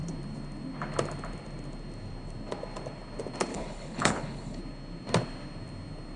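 Typing on a computer keyboard: sparse, irregular keystrokes, a few sharper clicks among fainter ones, over a faint steady high-pitched tone.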